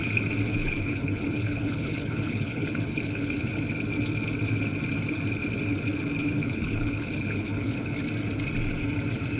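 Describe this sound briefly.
Washing machine running through its wash cycle, heard from a camera submerged in the wash water among the clothes: a steady hum with a high whine over it.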